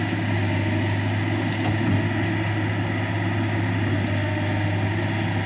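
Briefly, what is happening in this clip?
Kobelco crawler excavator's diesel engine running steadily under work as the machine swings its boom and bucket.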